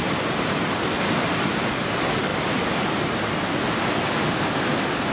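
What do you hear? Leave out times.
Waterfall and mountain stream rushing through a rocky gorge: a steady, unbroken sound of falling and churning water.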